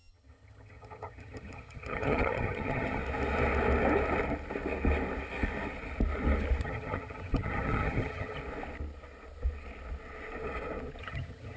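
Muffled water noise and low rumble picked up by a camera in an underwater housing just below the surface, with several sharp knocks.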